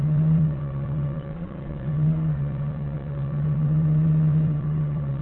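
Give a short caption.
Doosan 4.5-ton forklift engine running steadily at low revs, heard faintly through the cab's dashcam, with a few slight rises in level as the forklift creeps forward.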